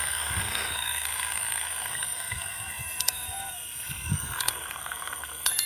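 Toy army jeep held up with its wheels spinning freely: a high, steady whine that slowly fades and sinks a little in pitch as it runs down, with a few light clicks near the end.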